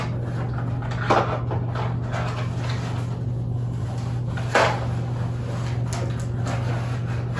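Handling noise from a plastic Star-Lord helmet being put on and settled over the head: faint rustles and ticks, with one sharp click about four and a half seconds in. A steady low hum runs underneath.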